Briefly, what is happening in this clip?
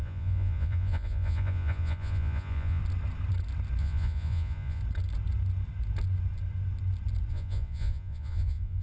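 Driving noise from a BMW Z3 roadster recorded at its front end.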